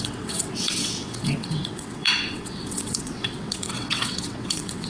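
Plastic spoon mixing shredded chicken and chopped egg filling in a glass dish, giving soft squishing and scattered sharp clicks against the glass, the loudest a little after two seconds in.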